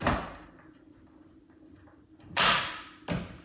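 Three sharp knocks as a piece is pushed and tapped into place on the end of a Rockymounts Tomahawk bike rack's tray. The middle knock is the loudest, and the last two come less than a second apart.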